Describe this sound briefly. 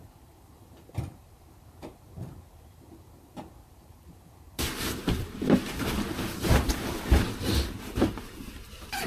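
A few faint taps.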